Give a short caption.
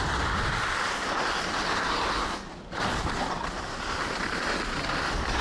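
Skis sliding and carving on packed snow, a continuous scraping hiss that swells and fades as the skier turns, mixed with wind rushing over the microphone.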